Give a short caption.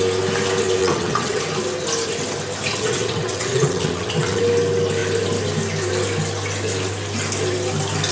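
Water running and splashing in a large reef aquarium's circulation system, steady throughout, with a constant low hum underneath.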